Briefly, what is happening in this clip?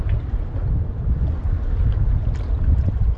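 Gusting wind buffeting the microphone, a heavy, uneven rumble, over small waves lapping against rocks.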